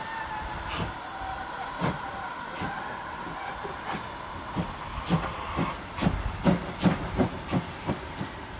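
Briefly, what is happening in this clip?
Class 52.80 steam locomotive starting away.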